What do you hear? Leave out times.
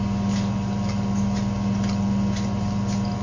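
Steady low electrical hum with faint, irregular light ticks over it: room tone with no speech.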